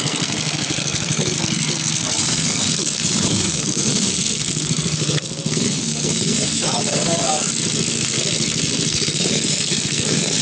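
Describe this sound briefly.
Valach 60 four-stroke engine of a large-scale radio-controlled Fokker D.VII biplane running steadily on the ground with an even firing beat.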